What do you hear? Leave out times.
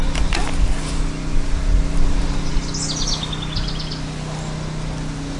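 Steady low electric hum from the bass boat.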